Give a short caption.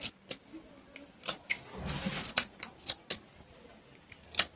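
Small carving knife cutting into the soft emburana wood of a wooden bird call, faint irregular clicks and scrapes as the blade whittles out the call's sound window.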